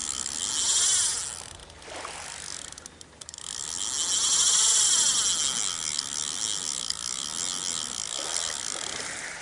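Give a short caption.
Spinning reel on a surfcasting rod being wound: a short spell.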